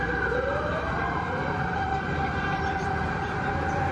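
A siren wailing, its pitch slowly rising and falling, over a steady low rumble of background noise.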